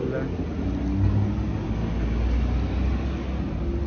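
Steady low rumble of street traffic, a motor vehicle running close by.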